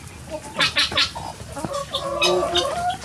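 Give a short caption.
A flock of free-ranging chickens clucking as they feed, with many short sharp taps and brief calls.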